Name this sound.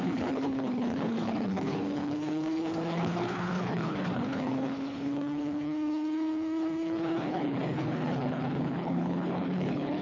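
race car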